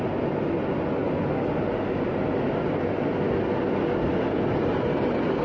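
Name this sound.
electric train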